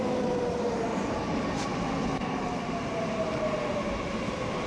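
JR Central 315 series electric train pulling into the station and braking: a steady rumble of wheels on rail under a motor whine that falls slowly in pitch as the train slows.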